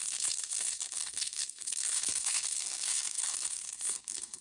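The foil wrapper of a Panini Prizm basketball hobby pack being torn open and crinkled by hand: a dense, crackling rustle of foil that dies away near the end.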